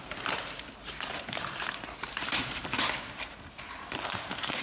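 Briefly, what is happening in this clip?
Packaging being handled: a plastic carrier bag crinkling and a tape-sealed cardboard box being shifted and rubbed by hand, in irregular rustles, scrapes and small knocks.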